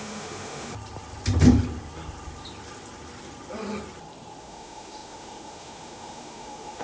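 Steady rush of running water in a bathtub, with a heavy thump about one and a half seconds in and a sharper knock near the end.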